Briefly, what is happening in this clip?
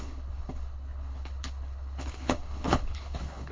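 Cutting and opening a sealed cardboard case of trading-card boxes: a blade slicing through packing tape and cardboard, with scattered short clicks and scrapes as the flaps are worked open.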